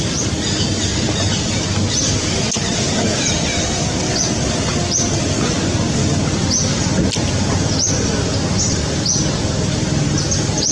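Outdoor ambience of a bird chirping, short high notes repeating about once a second over a steady low rumble. Two sharp clicks come about two and a half seconds in and again about seven seconds in.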